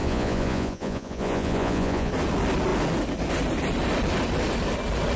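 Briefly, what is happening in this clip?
Freight train cars rolling past close by, autorack and covered hopper cars.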